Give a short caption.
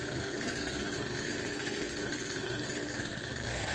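Small 49cc two-stroke engine of a kids' mini dirt bike starting at once and running with a loud, buzzing, chainsaw-like note.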